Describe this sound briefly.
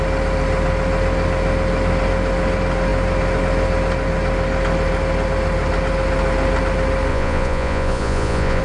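Tow truck's engine running steadily with the constant whine of its hydraulic winch as it pulls a car up out of a ditch on two cables.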